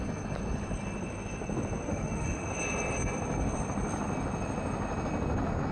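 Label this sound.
engine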